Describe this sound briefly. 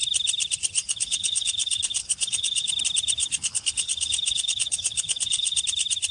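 Green leaf-mimicking katydid (walang kecek) stridulating.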